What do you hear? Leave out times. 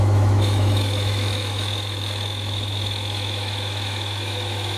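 Mini metal lathe running steadily, turning a wooden casting pattern against a high-speed steel cutting tool.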